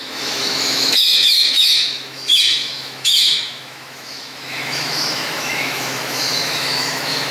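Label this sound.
parakeet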